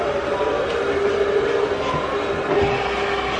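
A steady machine hum with one constant tone over a faint even noise, with no break through the whole stretch.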